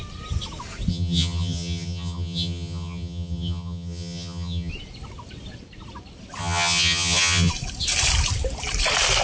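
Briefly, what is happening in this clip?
Shallow water splashing and sloshing as a man wades and gathers a wet cast net, with low thuds of his legs moving in the water.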